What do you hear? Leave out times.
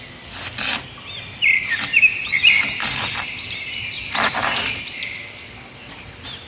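A small toy shovel scraping and digging into damp sand in short gritty strokes, again and again.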